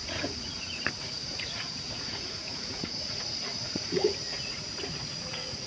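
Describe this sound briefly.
Steady, high-pitched drone of insects, with scattered small clicks and rustles of hands mixing rice on leaf plates.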